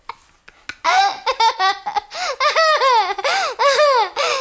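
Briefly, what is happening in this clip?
A young child laughing hard.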